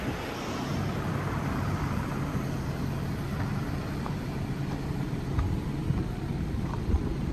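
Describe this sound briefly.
Wind buffeting the microphone in uneven low gusts.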